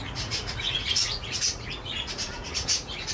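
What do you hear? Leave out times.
Budgerigars chirping in short clustered bursts, several times with pauses between, over a steady low rumble.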